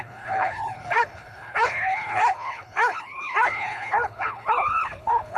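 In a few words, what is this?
sled dogs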